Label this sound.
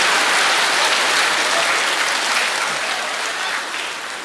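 audience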